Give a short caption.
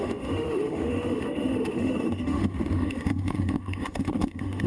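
Motor of a trail bike under way on rough single track.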